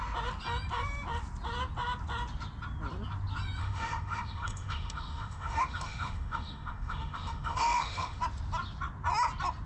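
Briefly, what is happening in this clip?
Backyard hens clucking continuously, many short repeated clucks with now and then a louder, drawn-out call.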